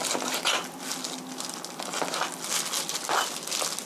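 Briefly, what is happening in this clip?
A kitchen knife cuts raw chicken on a plastic cutting board, giving a few sharp knocks of the blade on the board.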